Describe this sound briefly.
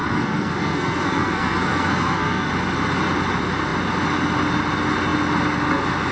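Heavy diesel road-building machinery running steadily: a SANY motor grader pushing and levelling gravel, with a Sakai road roller working close behind. A constant engine drone with a steady hum, no breaks.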